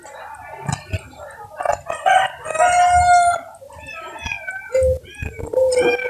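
A rooster crowing once, the call ending in a long held note about two and a half to three and a half seconds in. Near the end a kitten mews in short, high, falling calls.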